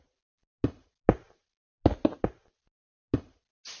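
A series of sharp knocks, about seven, irregularly spaced, with a quick run of three about two seconds in. A soft hiss starts near the end.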